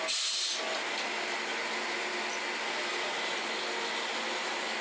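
Sawmill machinery running steadily: a constant mechanical drone with faint steady tones in it. About half a second in, a brief, loud rushing hiss cuts across it.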